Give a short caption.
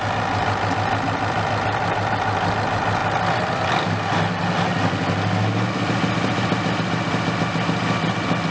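1979 Ford FW30 tractor's Cummins 903 V8 turbo diesel idling steadily.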